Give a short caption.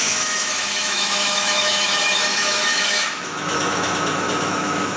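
Band sawmill blade cutting lengthwise through a log, a loud steady sawing sound.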